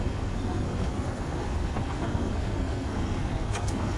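Steady low rumble and hiss of a running escalator and the building's ambience heard while riding it, with a couple of faint clicks near the end.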